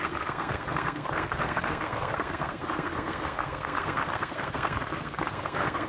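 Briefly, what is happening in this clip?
Wind buffeting the microphone on a motorboat under way at speed, over the rush of water along the hull, with the boat's engine humming low underneath.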